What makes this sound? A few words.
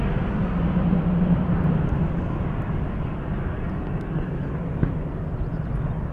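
jet airliner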